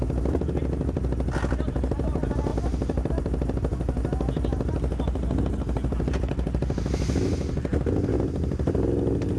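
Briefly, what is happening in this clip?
Can-Am Outlander XMR 1000 ATV's V-twin engine running at a steady pace.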